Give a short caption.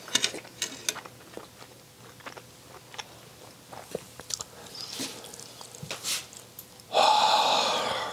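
Close-miked chewing of a mouthful of rice mixed with crab roe from a grilled crab shell, full of small wet mouth clicks.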